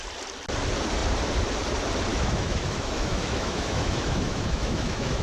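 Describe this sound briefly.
River water rushing over rocks in a rapid.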